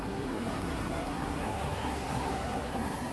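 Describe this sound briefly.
City street traffic: steady road and tyre noise from passing cars.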